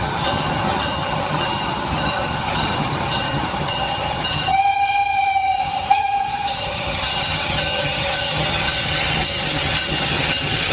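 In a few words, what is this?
steam train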